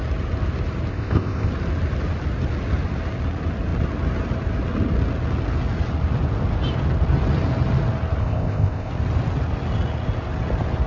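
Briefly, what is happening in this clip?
Wind rushing over the microphone and steady road noise from a vehicle moving at speed through traffic.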